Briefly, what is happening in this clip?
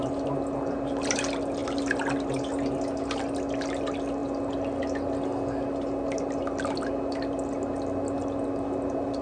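A metal pedicure pick clicking and scraping faintly now and then as it cleans under and along the edge of a big toenail, over a steady low hum.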